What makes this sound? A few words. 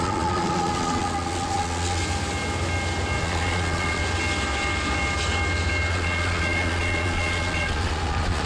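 freight train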